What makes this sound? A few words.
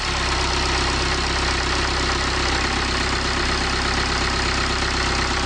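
diesel engine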